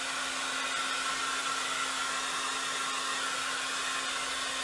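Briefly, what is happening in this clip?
Handheld heat gun blowing steadily with a constant motor hum.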